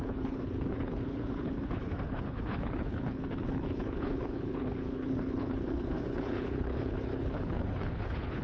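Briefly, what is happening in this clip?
Yamaha Raptor 350 quad bike's single-cylinder four-stroke engine running under way.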